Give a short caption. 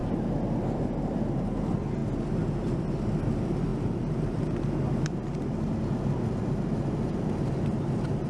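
Steady cabin noise inside a Boeing 787-9 airliner.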